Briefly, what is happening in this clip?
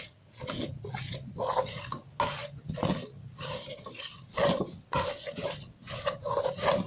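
A spatula scraping and knocking around a nonstick metal saucepan as it stirs a dry, crumbly mix of tapioca flour, cocoa powder and brown sugar into dough. The strokes come irregularly, some ringing briefly off the pan, over a low background rumble that comes and goes.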